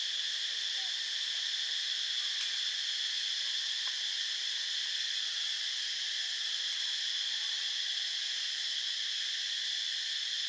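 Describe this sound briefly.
Steady chorus of insects: a continuous high-pitched drone that holds unchanged throughout.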